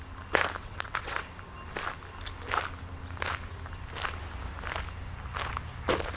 Espace culturel Assens, um das Haus
rund um das Espace culturel in Assens, ländliche Idylle mit Unterbrüchen